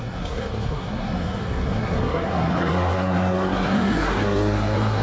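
A motorbike engine running and getting steadily louder as it comes closer, its pitch shifting up and down in steps.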